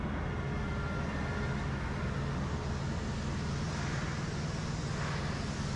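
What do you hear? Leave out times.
A steady, loud, low mechanical drone with a constant hum. Over it.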